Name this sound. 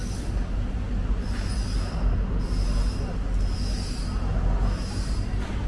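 knife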